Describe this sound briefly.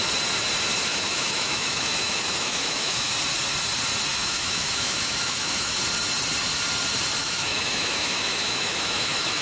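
Fighter jet engines running on the ground: a steady hissing roar with a high, thin whine.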